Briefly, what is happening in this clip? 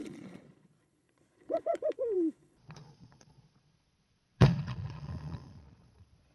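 A rooster pheasant cackling on the flush, four quick harsh notes and a falling last one.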